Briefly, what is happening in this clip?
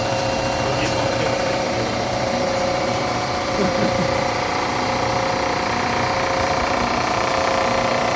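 Rottler surfacing machine milling a warped aluminium cylinder head flat with a polycrystalline diamond (PCD) cutter, a steady machining whine with several held tones.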